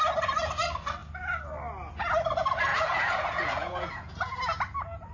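Domestic turkey gobbling: two rapid rattling gobbles about two seconds apart, followed by a few shorter calls.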